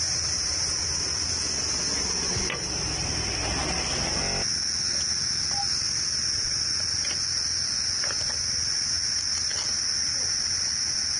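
Steady high-pitched chirring of insects such as crickets throughout. A single sharp click comes about two and a half seconds in, and a few faint ticks of hand tools follow later.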